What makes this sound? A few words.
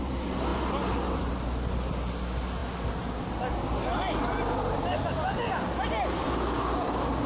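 players shouting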